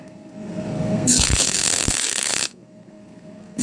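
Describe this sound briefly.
Wire-feed MIG welder crackling as it lays plug welds through holes in sheet steel, in three short bursts.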